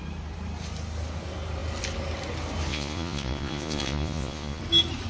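Crawler harvester's engine idling steadily, a low hum, with scattered light clicks and taps.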